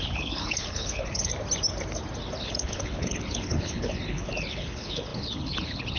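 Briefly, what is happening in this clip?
European goldfinches chirping and twittering, many short high calls throughout.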